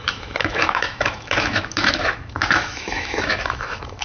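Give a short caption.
Close-miked mouth-eating sounds, wet chewing and lip smacks, mixed with metal spoons scraping the insides of Dungeness crab shells: a dense run of small clicks and crackles.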